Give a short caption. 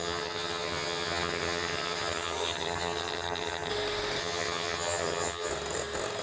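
Electric hand mixer running steadily, its beaters whipping cream cheese and cream in a glass bowl.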